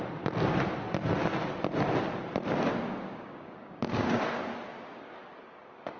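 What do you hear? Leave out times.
Aerial fireworks going off in dense volleys of rapid bangs and crackle, with short lulls between volleys.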